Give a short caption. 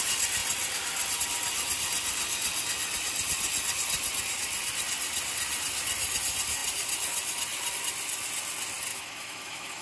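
Homemade band sawmill running and sawing through an old coconut-palm log: a steady mechanical noise with a strong high hiss.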